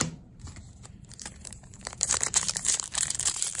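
Foil wrapper of a 2019 Upper Deck Disney trading-card pack crinkling and tearing open. It starts about two seconds in, after a few light clicks of cards being handled.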